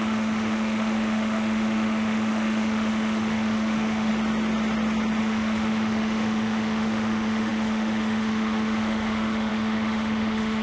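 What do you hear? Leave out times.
Aerial ladder fire truck's engine running steadily to drive the extended ladder, a loud constant hum with one strong low tone.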